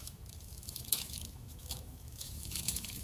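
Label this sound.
rustling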